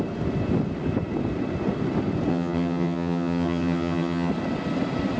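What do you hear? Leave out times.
Koops tulip bulb harvester running while lifting bulbs: a steady mechanical rattle and clatter of its sieving webs and conveyors carrying bulbs and clay.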